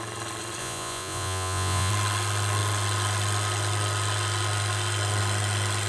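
Coronet Herald woodturning lathe running with a steady hum while a spindle roughing gouge, riding on its bevel, shaves along a spinning sycamore spindle. It is a smoothing cut that takes the high points off to leave the work parallel. The cutting noise grows louder about one and a half seconds in and then holds steady.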